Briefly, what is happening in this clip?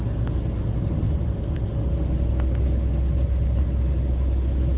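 Steady low rumble of road and engine noise inside a moving car's cabin.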